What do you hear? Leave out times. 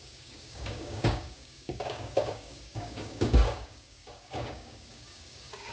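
Kitchen clatter: several sharp knocks of dishes and utensils.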